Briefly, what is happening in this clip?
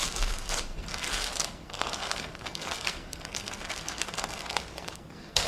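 Plastic wrap on a bamboo sushi rolling mat crinkling and crackling as the mat is squeezed around a sushi roll and peeled off.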